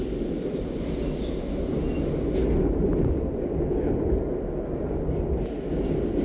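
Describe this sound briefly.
R160 New York City subway car running through a tunnel, heard from inside the car: a loud, steady rumble of steel wheels on rail, with many sharp clicks throughout.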